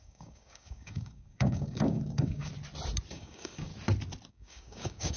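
A run of knocks and thuds on an ice-crusted aluminum boat, starting with a hard thump about one and a half seconds in and going on irregularly.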